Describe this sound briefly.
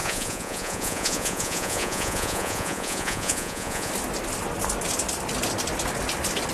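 Steady rain falling, a dense hiss made of many fine drop ticks.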